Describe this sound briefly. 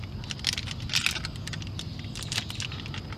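Clear plastic bag crinkling in short, irregular rustles as a wheel bearing is handled inside it.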